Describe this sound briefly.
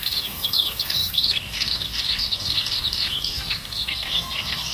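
Dense chorus of high, quick chirping from birds and insects.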